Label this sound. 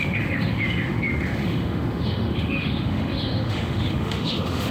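squirrel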